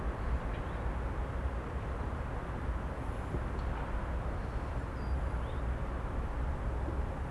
Hafen, Braunschweig, Deutschland - 2 Minuten Hafen/Kanal
Braunschweiger Hafen, Mittellandkanal, Projekt: TiG - Theater im Glashaus: "über Land und Mehr - Berichte von einer Expedition zu den Grenzen des Bekannten". TiG - Theater im Glashaus macht sich 2013 auf zu Expeditionen in die Stadt, um das Fremde im Bekannten und das Bekannte im Fremden zu entdecken. TiG, seit 2001 Theater der Lebenshilfe Braunschweig, ist eine Gruppe von Künstlerinnen und Künstlern mit unterschiedlichen Kompetenzen, die professionell erarbeitete Theaterstücke, Performances, Musik und Videofilme entwickelt.
Niedersachsen, Deutschland, 15 April, 16:00